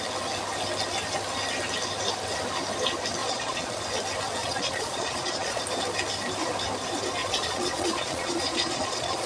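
Chicken masala simmering in a pot on the stove: a steady sizzling hiss dotted with small crackles and pops, over a low steady hum.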